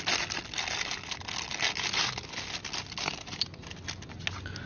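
Clear plastic packaging and bubble wrap crinkling in the hands as new brake pads are unwrapped. The crinkling is busiest for the first three seconds and thins out after that.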